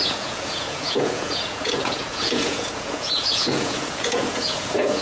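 Metal grill tongs clacking against the grill grate several times, about once a second, as watermelon slices are set down and turned. Birds chirp in the background.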